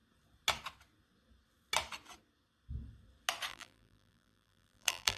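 A kitchen knife cutting down through a block of fresh paneer and knocking against the ceramic plate beneath, about six sharp knocks roughly a second apart, one of them duller and the last one ringing briefly.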